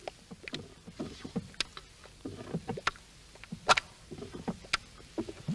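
Bubbling mud pot: irregular plops and gurgles as gas bursts through hot, thick mud, a few a second, with sharp pops among them, loudest about three and a half seconds in.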